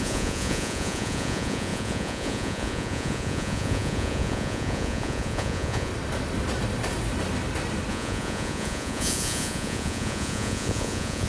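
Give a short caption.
A freight train of covered hopper cars rolling steadily past, its steel wheels rumbling on the rails.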